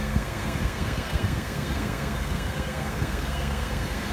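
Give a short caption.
Chencan 1325 CNC router running with a steady low machine hum.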